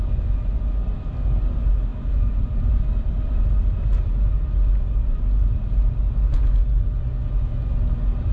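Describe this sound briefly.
Road and wind noise from a moving vehicle: a heavy, fluctuating low rumble of wind on the camera microphone, with a steady whine that drifts slightly in pitch.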